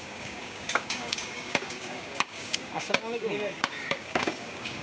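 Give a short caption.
Butcher's cleaver chopping beef into chunks on a wooden chopping block.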